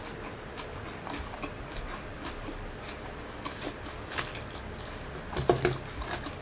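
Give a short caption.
Close-miked eating: crisp bites into fried lumpia shanghai spring rolls and wet, smacking chewing.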